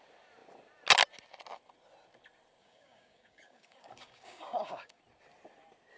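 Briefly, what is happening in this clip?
Huffy Slider drift trike rolling down wet asphalt.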